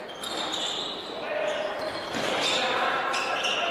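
Gym sound during a basketball game: a ball bouncing on the court, with voices echoing in the large hall.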